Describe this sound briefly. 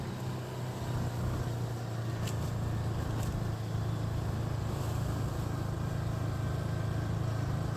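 ATV engine running steadily at trail-riding speed, a constant low drone that holds its pitch.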